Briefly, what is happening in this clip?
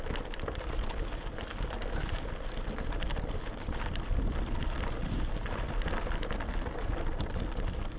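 Mountain bike rolling over a loose gravel track, heard from a front-mounted camera: a steady crackling rumble of tyres on stones and the bike rattling over the rough surface, with scattered sharp knocks over bumps.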